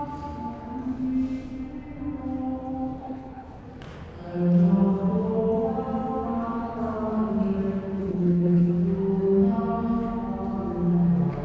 crkva gospe od karmela, novigrad, croatia - church sings at night
church with open doors at night, out and inside merge ...